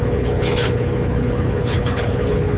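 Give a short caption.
Fishing boat's engine running with a steady drone, overlaid by irregular scrapes and crunches of shovels digging into crushed ice.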